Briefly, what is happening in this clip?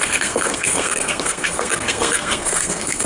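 Close-miked chewing and wet mouth sounds of a person eating rice and chicken curry by hand.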